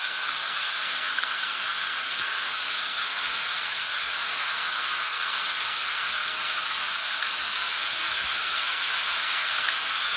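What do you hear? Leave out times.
Model electric railcar running along the layout track, a steady high whirring hiss of its motor and wheels that slowly grows louder.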